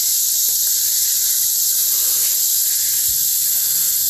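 Steady high-pitched hiss of outdoor background noise, even and without distinct events.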